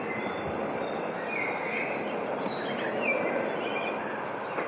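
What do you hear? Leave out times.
Birds chirping and trilling in short, scattered phrases over a steady outdoor background hiss.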